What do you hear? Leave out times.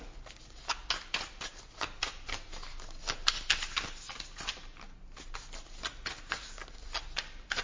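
A deck of tarot cards being shuffled by hand: a long, irregular run of quick card flicks and slaps as cards drop from one hand onto the pack in the other.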